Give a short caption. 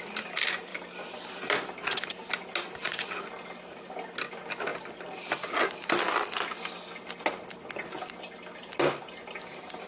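Hard plastic toy pieces handled on a plastic high-chair tray: scattered clicks, taps and knocks.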